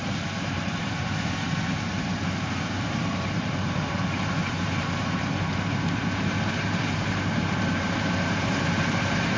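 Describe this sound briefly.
Yanmar AW82V rice combine harvester running steadily, its diesel engine and harvesting machinery humming with a faint whine above, growing steadily louder.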